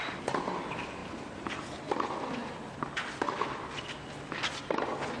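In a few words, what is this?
tennis rally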